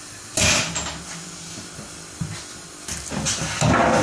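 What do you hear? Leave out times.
Samsung WW80J5555 front-loading washing machine on a delicates wash: wet laundry tumbling in the drum, with three loud sudden sloshes as it drops.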